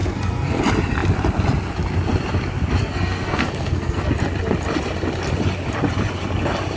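Mitsubishi Pajero's engine running steadily under load as the 4x4 crawls up a steep rocky track, with stones and gravel crunching and crackling under the tyres. Wind buffets the microphone.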